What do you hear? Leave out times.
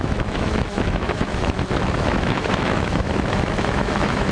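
Blade 350 QX2 quadcopter's brushless motors and propellers running steadily with a constant hum, heard from the onboard GoPro, with wind rushing over the camera's microphone.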